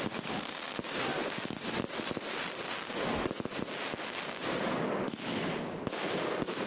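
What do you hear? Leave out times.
Fireworks display: aerial shells bursting and crackling in a dense, continuous barrage.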